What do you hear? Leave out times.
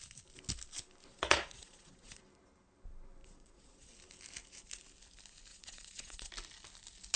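Thin plastic wrapping being slit with a utility knife.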